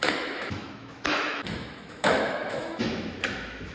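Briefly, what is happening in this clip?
Skateboards popping and landing as skaters do 360 pop shove-its.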